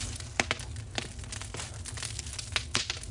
Soundscapes > Nature
Burning bean shells 11/30/2024
Burning bean shells
burning-fire, fire, bean